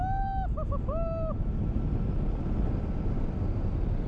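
Steady rush of wind noise on the microphone with a Bajaj Dominar 400's single-cylinder engine running as the motorcycle cruises at road speed. In the first second and a half a short high-pitched tone sounds: it rises and holds, blips twice quickly, then holds again.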